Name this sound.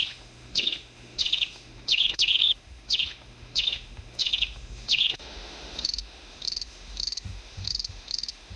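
insect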